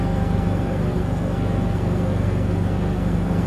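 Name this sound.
truck machinery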